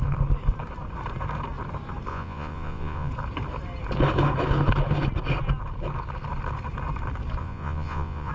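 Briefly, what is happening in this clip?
Boat engine running steadily, with wind buffeting the microphone.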